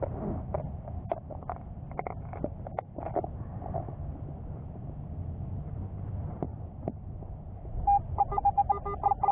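Digging knife and hands working wet soil and turf, short scrapes and clicks, then from about eight seconds a Garrett AT-series metal detector sounding a rapid run of target beeps, about five a second, signalling a buried metal target.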